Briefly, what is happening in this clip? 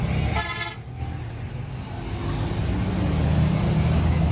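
Motor vehicle engines running close by, with a horn tooting.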